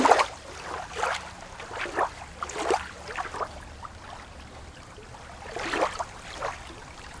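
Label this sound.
water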